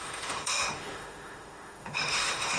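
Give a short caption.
Long-handled wrench working the tire carrier's pivot bolt.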